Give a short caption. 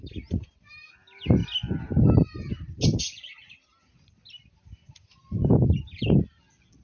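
Small birds chirping repeatedly, over several bouts of low thudding and rustling, which are the loudest sounds.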